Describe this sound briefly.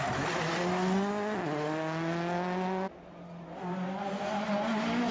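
Rally car engines at full throttle. A Citroën C3 R5's turbocharged 1.6-litre four-cylinder climbs through the revs.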